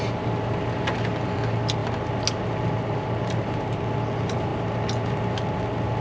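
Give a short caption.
A person eating ramen: short slurps of noodles and broth from a foil tray, with a few light clicks of utensils.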